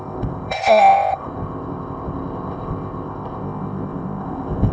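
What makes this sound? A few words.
dashcam beep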